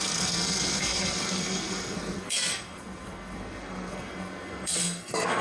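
Stainless steel exhaust pipe being handled on a workbench: a sudden metallic clang that rings on and fades over about two seconds, a short clink midway, then another clank and a brief scraping clatter near the end as the pipe pieces are fitted together.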